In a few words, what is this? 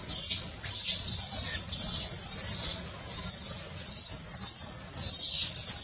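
monkey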